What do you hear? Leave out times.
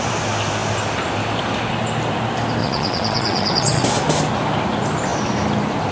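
Outdoor background: a steady faint hum and hiss.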